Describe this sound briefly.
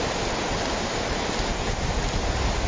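Lidder River rushing over a shallow, stony bed in white-water rapids: a steady, unbroken rush of water.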